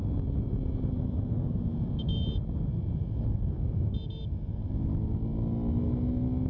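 Suzuki Gixxer SF250's single-cylinder four-stroke engine pulling hard through the gears in a 0–100 km/h run, over heavy wind rumble on the rider's microphone. The engine note sags slightly, then climbs steadily from about four and a half seconds in. Two short horn beeps come about two and four seconds in.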